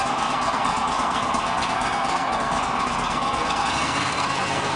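Walker H38 riding mower's engine running steadily after being started and throttled up.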